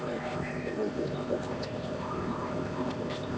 Saint - Aubin - Dupuy, Toulouse, France - Outdoor maket of Saint Aubin
Outdoor maket of Saint Aubin
Dan Rob captation : 18 04 2021
18 April, 10:00